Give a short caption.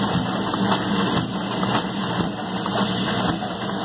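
CD screen-printing and duplication machinery running, a steady mechanical noise with a constant hiss and a few brief breaks.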